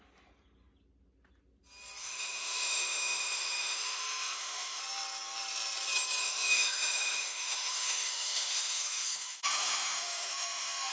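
Compact corded circular saw cutting through a plywood sheet, its motor whine steady through the cut. It starts about one and a half seconds in, after near quiet, stops briefly near the end and starts again.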